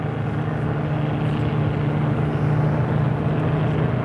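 Engines of several small vintage racing hydroplanes running at speed together, heard as a steady drone.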